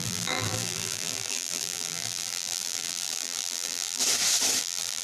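Cashew, almond, poppy-seed and ginger paste sizzling in hot oil in a kadai while a metal spatula stirs and scrapes it round the pan. Two sharp clinks of the spatula against the pan come near the start, and the sizzle grows louder a little under one and a half seconds in.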